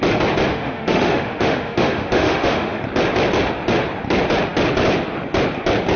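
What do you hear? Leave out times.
Stealth Fireworks 'Blitzkrieg' multi-shot firework cake firing.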